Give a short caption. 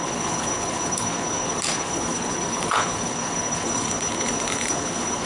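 A MacDev Droid paintball marker being handled and worked apart by hand: a few sharp clicks of its parts.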